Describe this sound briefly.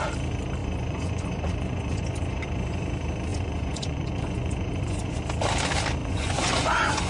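Eating fries and handling the paper food wrapping: faint chewing and crackly rustles.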